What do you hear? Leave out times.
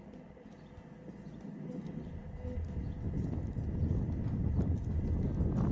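Footsteps at a steady walking pace, heard as regular soft ticks.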